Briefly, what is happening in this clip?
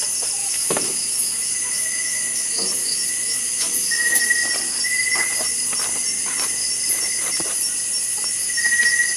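Crickets and other night insects chirping steadily in a pulsing high trill, with scattered knocks and scrapes of concrete hollow blocks being handled and set in place.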